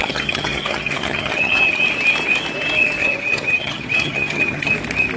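Crowd applauding: many hands clapping. Through the second half a high, warbling tone pulses several times a second above the clapping.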